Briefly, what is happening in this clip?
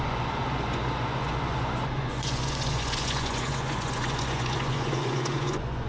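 Baking-kitchen work sounds: clinks and knocks of pans and utensils over a steady low hum.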